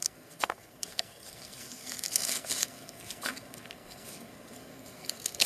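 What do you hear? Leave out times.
Fresh leaves and herbs rustling and crinkling as they are handled and pressed into a clay pot, in several short bouts with scattered small clicks between them.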